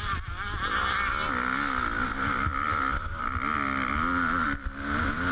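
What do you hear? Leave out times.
KTM motocross bike engine revving hard under racing load.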